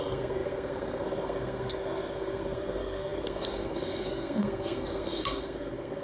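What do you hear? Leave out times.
A metal spoon and chopsticks clinking against a glass bowl as noodle soup is stirred, with a few sharp clinks.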